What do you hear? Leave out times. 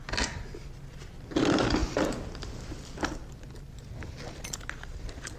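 Sawchain links clicking and rattling as a new chain is worked onto the bar and drive sprocket of a DeWalt battery chainsaw.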